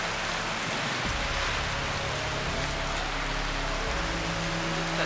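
Heavy rain pouring onto a paved street and pavement: a dense, steady hiss.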